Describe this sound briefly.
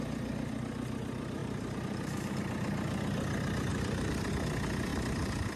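JCB 4CX backhoe loader's diesel engine idling steadily.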